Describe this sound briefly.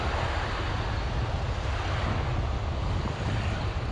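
A car driving slowly through town traffic: a steady low rumble of road and wind noise.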